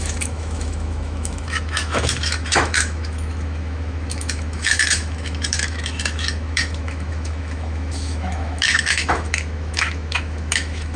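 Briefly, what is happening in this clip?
Kitchen prep noise.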